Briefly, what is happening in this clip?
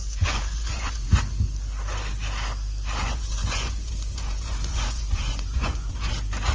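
Butter sizzling as it melts on a hot aloo paratha in a nonstick pan, with a wooden spatula spreading it in many short scraping strokes.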